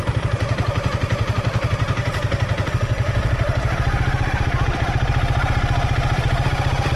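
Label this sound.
motorcycle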